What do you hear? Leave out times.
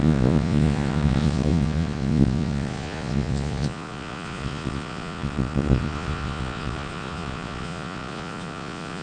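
Pickup truck engine running as the truck drives past, with wind buffeting the microphone.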